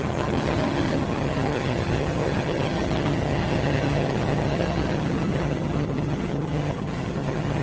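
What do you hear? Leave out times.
Freight train cars (boxcars, tank cars and a covered hopper) rolling past, a steady loud noise of steel wheels running on the rails.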